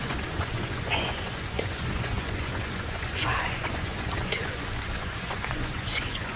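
Steady rain falling, with a few sharper single drop sounds scattered through it, the loudest near the end.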